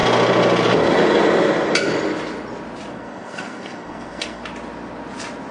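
Metal lathe running with its three-jaw chuck spinning, then switched off about one and a half seconds in with a sharp click, winding down to a stop; a few faint metallic clicks follow.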